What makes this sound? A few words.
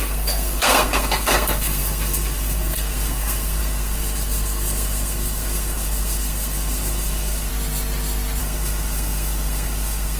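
sanding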